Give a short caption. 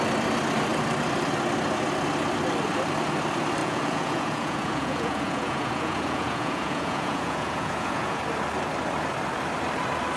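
Several farm tractors' diesel engines running as the tractors drive slowly past one after another, a steady dense engine noise.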